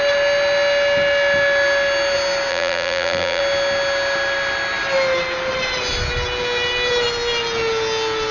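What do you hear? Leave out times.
A hardwired Dremel rotary tool with a cutting wheel, running flat out with no speed control, grinding through a hair dryer motor's shaft.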